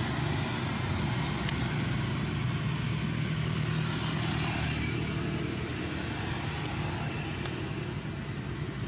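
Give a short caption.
A steady low engine hum runs throughout, with a steady high-pitched insect drone over it.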